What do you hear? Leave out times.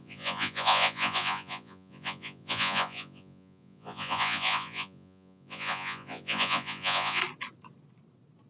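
Typing on a computer keyboard.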